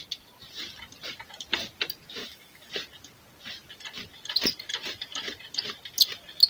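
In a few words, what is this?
clicks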